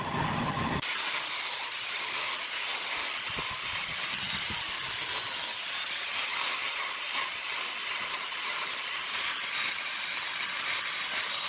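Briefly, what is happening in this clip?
Band saw running, cutting a thin strip of wood, with a low rumble under the cutting noise.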